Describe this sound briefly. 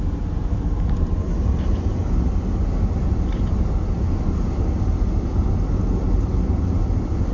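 Steady in-cabin road and wind noise of a car cruising at about 60 mph on a wet highway, a deep even rumble with no change in speed.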